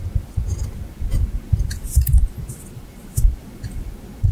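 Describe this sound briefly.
Drawing on paper: irregular scratching strokes of a drawing tool and the hand rubbing and bumping against the sheet and desk, with occasional sharp clicks.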